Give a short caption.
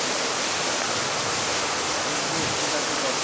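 Steady, even hiss of outdoor city street ambience.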